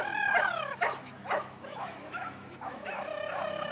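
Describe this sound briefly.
Small dog barking and yipping over and over in short, sharp calls as it runs an agility course, with people's voices mixed in.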